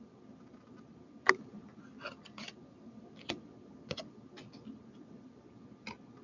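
Light clicks and ticks of a Topps Heritage baseball card being handled and flipped over between the fingers: one sharp click about one and a half seconds in, then a scatter of softer ones.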